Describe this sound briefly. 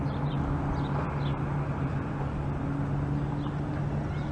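Steady outdoor rumble of motor traffic with a low, even engine hum, and a few short, faint bird chirps scattered through.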